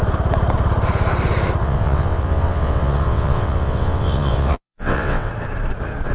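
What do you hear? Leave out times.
Single-cylinder engine of a Bajaj Dominar 400 motorcycle running at low speed, with an even, rapid low beat from its firing.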